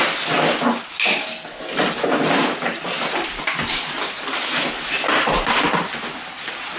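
Thin wooden kindling sticks clattering and knocking against each other and the stove as they are laid into a wood stove's firebox. The sound is a handful of sharp knocks, loudest about a second in and twice in quick succession about five seconds in.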